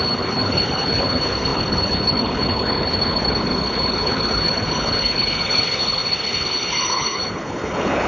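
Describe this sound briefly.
TT-scale model train of Reko coaches running along the layout track: a steady rolling rumble of small wheels on rails.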